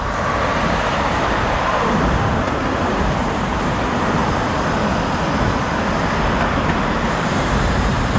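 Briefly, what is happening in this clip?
Road traffic on a busy multi-lane city avenue.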